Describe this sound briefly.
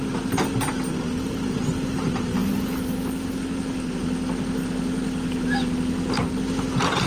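Cat backhoe loader's diesel engine running steadily under load while the backhoe arm digs. There are a few sharp knocks and clunks of the bucket and arm working in soil and stones.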